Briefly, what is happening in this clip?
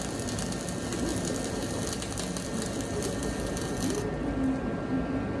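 Gas-shielded flux-cored (Dual Shield) welding arc crackling steadily.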